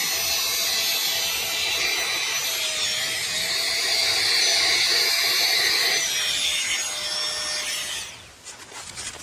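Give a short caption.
Small electric air pump running steadily, blowing up an inflatable sleeping pad.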